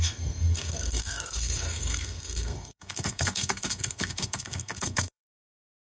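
Dry dyed rice grains being sprinkled, a rapid patter of tiny clicks starting about halfway through and cutting off suddenly near the end; before it, only a low rumble.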